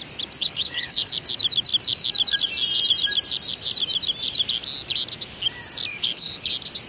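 Oriental skylark singing a long, unbroken stream of rapid, high chirping notes, fading in at the start.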